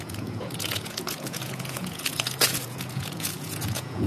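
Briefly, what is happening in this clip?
Thin plastic snack-cake wrapper being crinkled and torn open by hand, with scattered crackles.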